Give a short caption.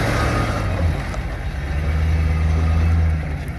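Land Rover 4x4 engines revving under load as they climb through rutted mud and over a bank.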